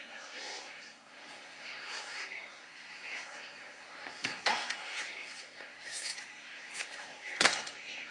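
Rustling and snipping of hand work trimming the wet fibreglass cloth along the edge of a composite tail part, with a sharp click about 4.5 s in and a louder one about 7.5 s in, over a faint steady hum.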